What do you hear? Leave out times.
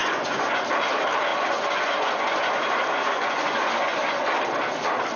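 Ship's anchor chain running out through the windlass and hawse pipe as the anchor is let go.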